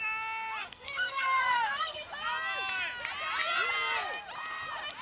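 Several players and spectators shouting over each other, with a long held call near the start and more overlapping calls and cheers as the ball is passed out of the ruck.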